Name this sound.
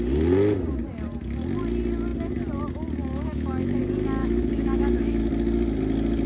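motorcycle engine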